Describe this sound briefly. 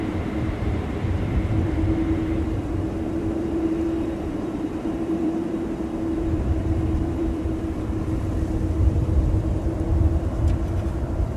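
Boeing 747-400's jet engines running at low power as the airliner taxis and turns on the runway.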